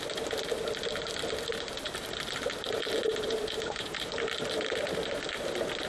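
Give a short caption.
Underwater sound picked up by an action camera in its waterproof housing: dense fine crackling clicks over muffled swishes of water.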